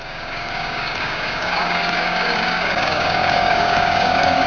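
Portable electric tyre-inflator compressor running steadily as it pumps air into a car tyre, a continuous motor drone with a held tone.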